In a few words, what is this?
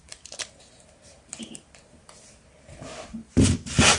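paper crinkling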